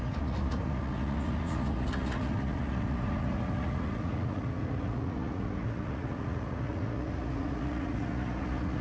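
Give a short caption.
ASV RT-40 compact track loader's diesel engine running steadily, heard close from the operator's cab.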